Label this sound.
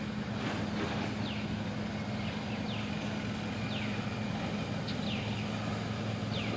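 forest ambience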